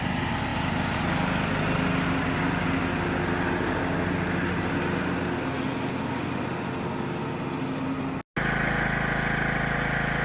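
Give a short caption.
Small gasoline engines running steadily across short back-to-back clips.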